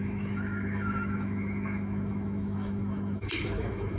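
A low steady hum, then a single sharp click about three and a half seconds in.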